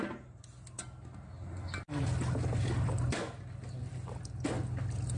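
A machine hum, an engine or motor running steadily, that comes in sharply about one and a half seconds in and drops back somewhat a second later, with a single click near the end.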